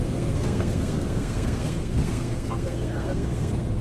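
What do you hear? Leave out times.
Interior of a moving bus.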